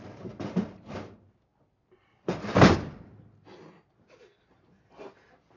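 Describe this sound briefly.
Thumps and knocks with rustling from someone moving about a small room.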